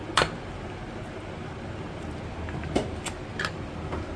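One sharp knock about half a second in, then a quick cluster of four lighter clicks or taps about three seconds in, over a steady background hiss.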